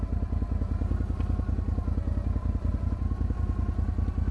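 Can-Am Outlander 570 ATV's V-twin engine running steadily at low revs, with an even, unchanging beat.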